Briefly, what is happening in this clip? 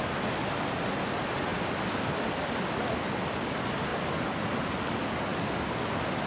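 Class 3 whitewater rapid running high, a loud steady rush of water churning over rocks.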